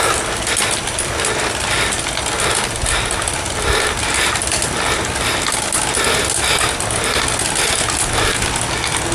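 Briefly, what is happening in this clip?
Mountain bike ticking and clicking while riding on a paved road: many rapid, uneven clicks from the freewheel ratchet and chain, over light rolling noise.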